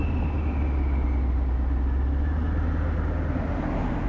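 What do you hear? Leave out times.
Exhaust of a Mercedes-Benz S550's twin-turbo V8 with catless downpipes and a resonator delete, heard close to the tailpipe while the car drives. It holds a steady drone with a low rumble.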